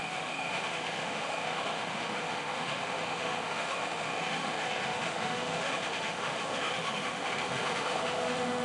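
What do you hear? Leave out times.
International Harvester 1460 Axial-Flow combine harvesting soybeans: the engine, grain head and threshing machinery running together as one dense, steady noise. It grows louder as the combine draws near.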